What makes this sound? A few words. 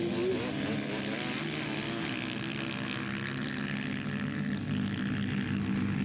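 dune buggy engine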